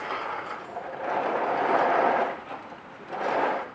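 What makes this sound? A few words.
hammer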